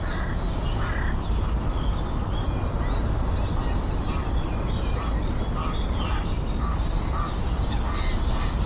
06:00 Berlin Buch, Lietzengraben - wetland ambience